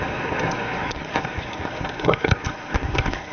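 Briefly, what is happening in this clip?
Scattered clicks, taps and light knocks of a screw gun and door hardware being handled while a door is worked on, with no steady motor run.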